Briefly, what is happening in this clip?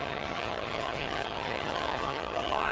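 Indistinct voices and chatter of coaches and spectators in a large sports hall.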